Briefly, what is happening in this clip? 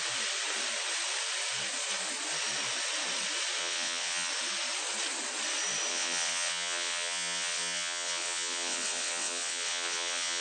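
Automatic hinge tapping machine running: a loud, steady, high-pitched mechanical noise with no let-up, and a few faint knocks.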